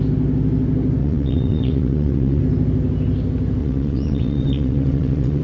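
A steady low mechanical hum, like a motor or engine running, with a bird repeating a short, flat, high whistled note about every two to three seconds.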